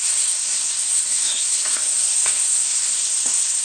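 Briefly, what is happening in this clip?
Onions and tomato paste sizzling in oil in a steel pan, with a wooden spoon scraping and knocking against the pan.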